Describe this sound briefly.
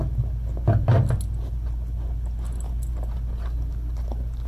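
A dog rooting through a fleece snuffle mat in a wire basket for hidden dry dog food.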